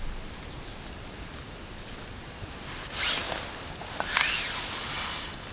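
Handling noise at a small kindling fire being lit: faint rustling of clothing and dry grass as split sticks are moved, with two brief louder rustles about two and a half and four seconds in.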